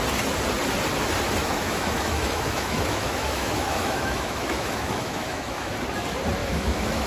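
Steady rushing noise of water in a swimming pool, with one brief rising high squeak near the end.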